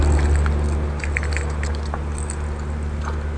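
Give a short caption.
Light clicks and taps from a fishing rod and reel being handled and worked.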